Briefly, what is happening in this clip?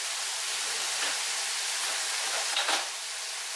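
Turkey meat sizzling steadily as it fries in a pan.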